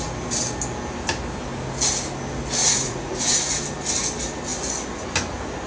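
Electric hair clippers fitted with a one-inch guard, pushed up through the hair on top of the head in repeated passes. Each pass is a short hissing rasp of hair being cut, over a faint steady motor hum, with a couple of sharp clicks. The passes stop about four and a half seconds in.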